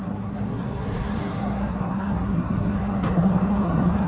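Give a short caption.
A steady low hum over a background of noise, with a few faint clicks.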